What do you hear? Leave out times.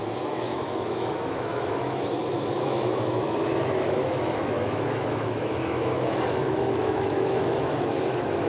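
Sportsman dirt-track race cars running laps on the oval, their engines making a steady, continuous drone.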